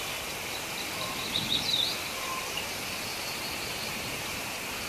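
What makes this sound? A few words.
bird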